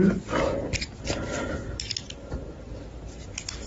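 Metal dart re-pointer tool being loosened with an Allen key: faint metallic clicks and scraping, with a few sharp ticks around two seconds in.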